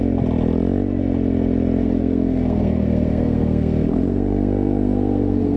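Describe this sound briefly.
GY6 scooter engine in a modified Honda Ruckus, running through a Yoshi exhaust while riding. Its pitch falls and climbs again several times as the throttle is rolled off and back on. The exhaust is held by a newly fitted hanger.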